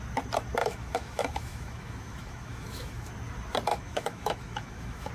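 Light clicks and taps of a metal spoon against a plastic sauce tub as sauce is scooped and spooned out. The taps come in two quick clusters, about half a second in and again about three and a half seconds in, over a low steady hum.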